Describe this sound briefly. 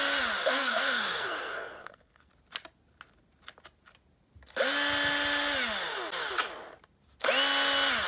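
Makita 6270D 12 V cordless drill-driver running with an empty chuck in six separate runs. Its motor whine rises as the trigger is squeezed and falls away on release.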